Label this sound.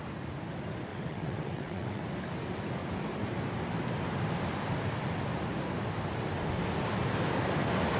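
rain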